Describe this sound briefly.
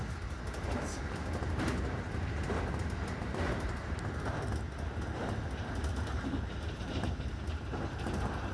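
JR Central 211 series 5000 electric train running at speed, heard from inside the front car: a steady low rumble with the wheels clicking over rail joints.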